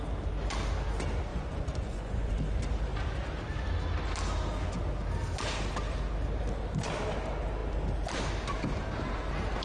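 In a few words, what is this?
badminton shuttlecock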